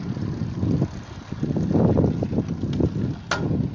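Wind rumbling on the microphone of a moving bicycle, with road noise from the bikes climbing rough asphalt. A single sharp click comes about three and a half seconds in.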